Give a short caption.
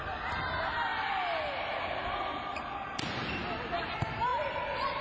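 Volleyballs being struck during live play.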